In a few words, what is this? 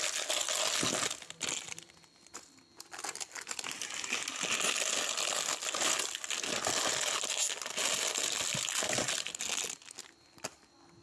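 plastic wrapper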